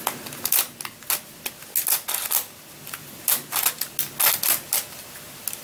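Plastic pieces of an MF8 Radiolarian 2 twisty puzzle clicking as its faces are turned by hand: a string of irregular sharp clicks, some in quick clusters. The puzzle's faces snag and catch on anti-clockwise turns.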